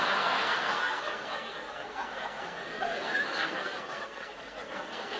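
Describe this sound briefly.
Large audience laughing.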